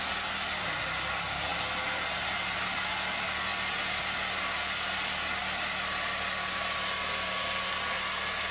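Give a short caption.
An SUV driving on a bare steel wheel rim: the rim grinds and scrapes steadily on the asphalt in a loud, even hiss, over the steady hum of the engine.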